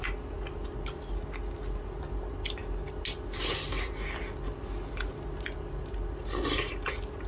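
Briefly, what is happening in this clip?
A person eating rice and dal with fried chicken sausage by hand: chewing and wet mouth sounds with many small clicks, and a few short, louder smacking noises spread through. A steady low hum runs underneath.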